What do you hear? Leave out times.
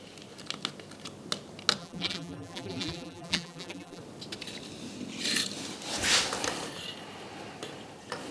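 Small wooden kumiko pieces clicking and tapping as they are handled and pressed into a wooden lattice on a workbench.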